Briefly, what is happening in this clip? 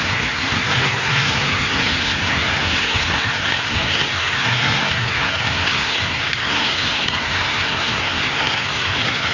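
HO scale model trains running on sectional track: a steady rushing rattle of metal wheels rolling over the rails.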